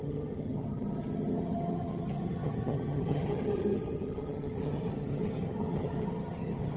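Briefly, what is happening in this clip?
Kawasaki C151 train's GTO-VVVF traction motors whining under strong acceleration, several motor tones climbing steadily in pitch over the rumble of wheels on rail, heard from inside the motor car.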